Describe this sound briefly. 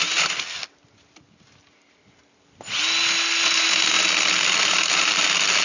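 Ryobi 18V cordless drill driving a chainsaw attachment, its chain cutting through a branch.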